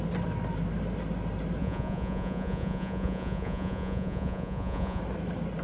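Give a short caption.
JCB backhoe loader's diesel engine running steadily, with a few sharp knocks and clanks.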